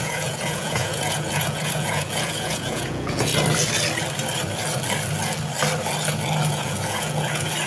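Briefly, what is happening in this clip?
A metal ladle stirring and scraping around a non-stick pot of liquid.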